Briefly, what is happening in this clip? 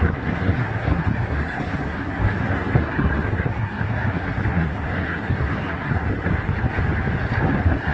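Steady rumble and road noise of a moving vehicle.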